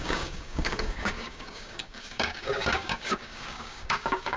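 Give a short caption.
Plastic Hot Wheels track pieces knocking together and a cardboard box rustling as the pieces are packed into it: a run of irregular clicks, knocks and rustles.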